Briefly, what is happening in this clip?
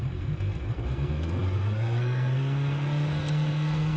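Yamaha outboard motor running unevenly at low revs.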